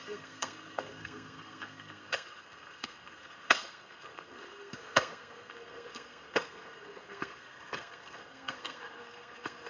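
Long-handled digging tool striking the earth while a grave is filled in by hand, a sharp chop about every second and a half. A low steady hum stops about two seconds in.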